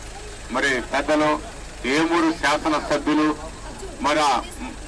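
A man making a speech into a microphone, delivered in phrases with short pauses between them, over a steady low hum.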